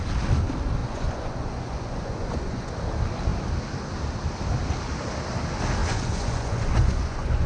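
Breaking surf and foaming whitewater in the shore break, with wind buffeting the microphone as a steady low rumble.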